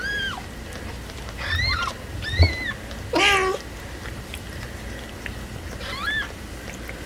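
Newborn kittens mewing: about five short, thin, high squeaks spread out, and one lower, louder call that falls in pitch about three and a half seconds in. A brief knock comes just before it.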